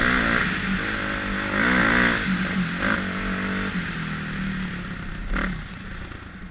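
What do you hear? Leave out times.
Dirt bike engine under way on a sandy trail, its pitch climbing and dropping again and again as the rider works the throttle and shifts gears.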